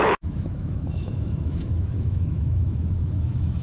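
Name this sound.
car crash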